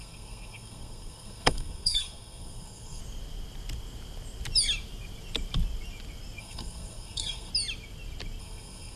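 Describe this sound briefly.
Small songbirds calling.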